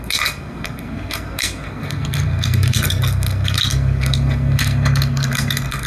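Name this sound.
metal object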